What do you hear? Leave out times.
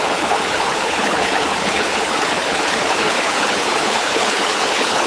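Shallow stream running over rocks and stone ledges, a steady rush of water.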